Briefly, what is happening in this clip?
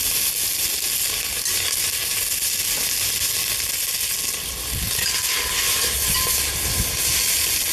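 Pieces of mutton frying in a hot, fat-greased cast-iron potjie pot, a steady sizzle with crackling and spitting as the meat browns. A few short knocks come through now and then.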